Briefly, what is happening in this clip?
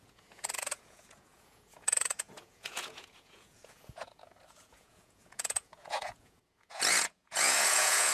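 Impact wrench on a stubborn transmission bell housing bolt.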